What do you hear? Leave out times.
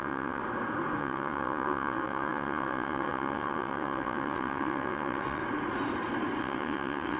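Steady engine rumble of idling vehicles, heard through a computer speaker.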